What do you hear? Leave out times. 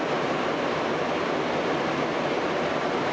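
Inside an MR-73 rubber-tyred metro car running through a tunnel: a steady, loud rush of running noise.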